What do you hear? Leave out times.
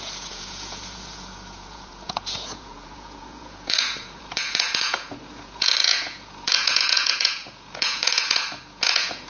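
A Polaris PIR 2481K steam iron firing steam shots through its ceramic soleplate.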